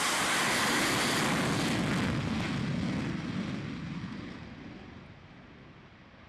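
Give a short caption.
Fighter jet taking off at full power.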